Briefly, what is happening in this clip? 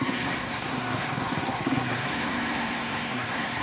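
Honda Rancher ATV engine running, coming in suddenly and holding steady at idle.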